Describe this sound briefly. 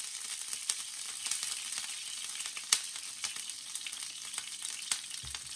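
Beef broth hitting a pan of hot oil.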